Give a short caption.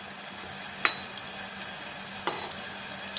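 Gulab jamun balls sizzling as they fry in hot ghee in a steel kadhai, a steady hiss, with a steel ladle clinking against the pan as it turns them.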